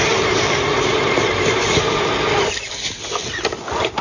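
ROC Hobby Willys Jeep RC crawler's electric motor and gearbox whirring as it climbs over a rock, tyres scraping on stone and pine needles. The whir drops away about two and a half seconds in, leaving a few clicks and scrapes.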